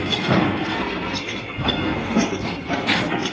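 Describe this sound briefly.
Automatic cartoning machine running.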